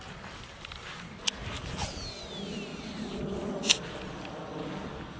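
Wind rumbling on the microphone while a Shimano SLX baitcasting reel is cast: the spool spins out with a thin whine that falls in pitch over about a second, followed by a sharp click as reeling begins.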